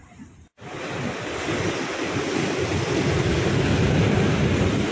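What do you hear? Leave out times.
Steady rushing of wind on the microphone and surf at a rock breakwater by the sea.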